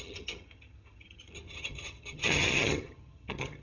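Metal clicks and rattles of an AR-15 buffer and its coil buffer spring being handled after being drawn out of the buffer tube, with a louder half-second metallic jangle about two and a half seconds in and a short click near the end.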